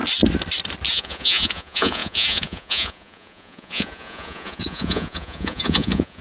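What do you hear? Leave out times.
Screwdriver turning and seating the screws on a snowmobile carburetor's top cover during reassembly.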